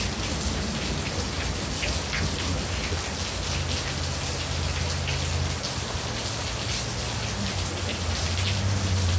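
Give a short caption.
Steady rain falling, with single drops tapping sharply now and then over the even patter.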